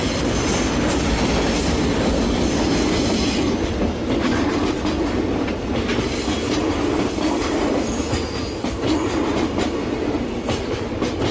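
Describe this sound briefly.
Container wagons of a freight train rolling past, their wheels clacking over the rail joints in a steady stream of clicks over a rumble.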